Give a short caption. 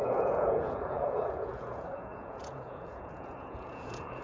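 Military fighter jets flying low past the mountainside, their engines sending out a rushing noise that swells and fades as they pass.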